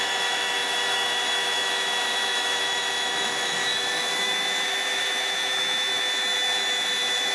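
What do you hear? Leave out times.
Router spindle on a homemade MDF CNC machine running as it machines holes and a pocket in an MDF block: a steady whine of several held tones.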